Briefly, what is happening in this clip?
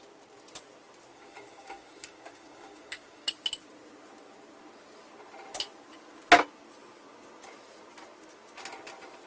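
Scattered clinks and knocks of kitchen utensils: a basting brush tapping a glass measuring cup, and skewered chicken being handled on a metal wire rack.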